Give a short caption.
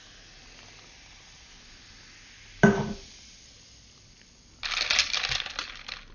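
Cola fizzing in a glass, freshly poured from a can.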